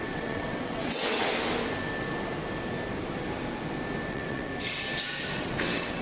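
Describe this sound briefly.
Foundry shop-floor machinery running.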